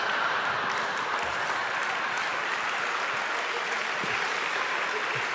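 Audience applauding steadily, starting all at once.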